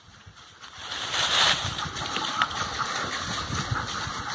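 Rustling and crunching of feet moving through dry leaf litter and brush. It starts about a second in after a brief quiet.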